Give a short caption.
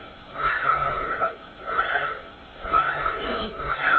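Animal calls.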